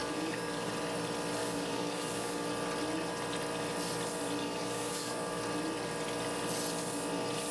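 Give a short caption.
Surface grinder running with its coolant on: a steady machine hum with several held tones under the splash of coolant jetting from a multi-stream stainless nozzle onto the wheel and workpiece.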